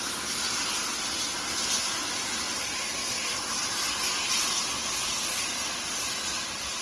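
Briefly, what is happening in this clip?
Steam locomotive (GWR Manor Class 7828) standing and venting steam with a steady, loud hiss.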